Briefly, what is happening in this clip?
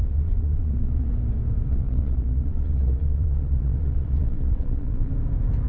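Bus engine and drivetrain heard from the driver's cab while driving: a steady low rumble.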